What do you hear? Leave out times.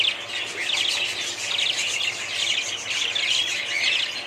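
A flock of budgerigars chirping and chattering continuously, a dense steady stream of high quick chirps and warbles.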